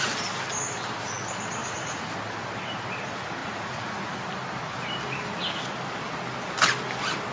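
Outdoor ambience: a steady wash of background noise with a few brief scrapes or rustles, the sharpest about six and a half seconds in. A bird gives faint high chirps near the start.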